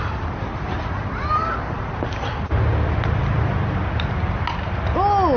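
Putter striking a golf ball on a mini-golf course: a few sharp single clicks over a low outdoor rumble. Near the end there is one short call that rises and falls.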